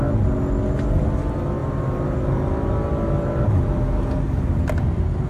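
2023 Audi RS5's twin-turbo V6 accelerating at full throttle, heard from inside the cabin: the revs climb steadily through the gears and the pitch drops at the upshifts, one around three and a half seconds in. A sharp click comes near the end.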